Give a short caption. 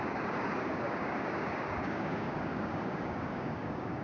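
Steady rush of falling water from a waterfall, an even roar without breaks.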